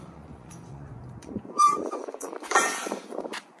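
A man getting down off metal parallel dip bars: a brief metallic clink about two seconds in, then a short, loud vocal exclamation, over a low outdoor rumble.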